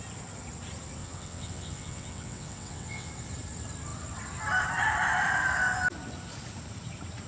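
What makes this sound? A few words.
rooster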